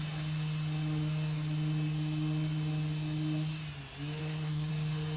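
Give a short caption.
Orbital sander with a dust-extraction hose, running steadily while sanding body filler on a car panel.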